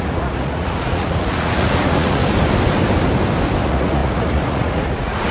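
Ocean surf washing up on a sandy beach: a steady rush of waves.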